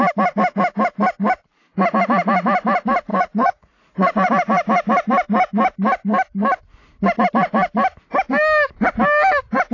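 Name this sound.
goose call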